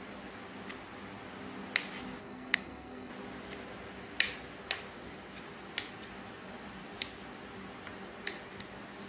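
Kitchen knife clicking against a plate while slicing a rolled egg omelette: about eight short, sharp ticks at uneven intervals, over a low steady background hum.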